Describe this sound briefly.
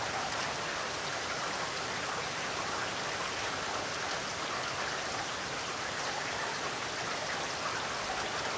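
Heavy rain falling steadily, an even hiss of countless drops that neither builds nor breaks.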